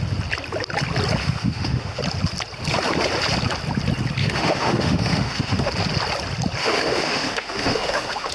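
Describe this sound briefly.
A kayak running down choppy river water.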